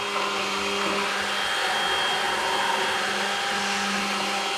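Electric hand blender running steadily with its blade down in a jug of liquid, a constant motor hum with hiss, emulsifying a mixture of syrup, plant-based milk and coconut oil.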